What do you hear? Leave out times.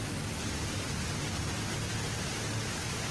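WashBot Transformer 3XM in-bay automatic car wash spraying water over a car: a steady hiss of spray with a low hum underneath.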